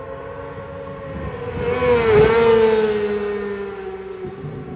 Brands Hatch GP Circuit, West Kingsdown, Longfield, UK - world superbikes 2004 ... supersport ...
world superbikes 2004 ... supersport 600s qualifying ... one point stereo mic to minidisk ... date correct ... time not ...